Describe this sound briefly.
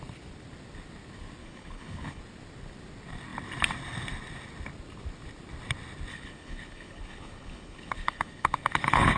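Fly reel's click ratchet clicking rapidly in spells as line is wound in or pulled off while a hooked brown trout is played on a bent fly rod.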